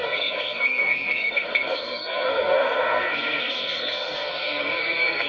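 A President Jackson transceiver's receiver hiss on the sideband mode, laced with steady heterodyne whistles and tones that slide up and down in pitch as the tuning knob is turned across signals.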